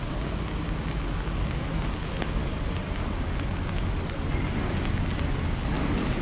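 Steady rain hiss with scattered sharp taps, over a low rumble of wind on the microphone.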